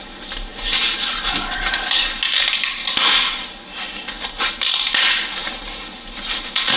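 Crinkling and rustling of foam packing and wrapping being handled and pulled apart, in irregular bursts, with a couple of sharp clicks.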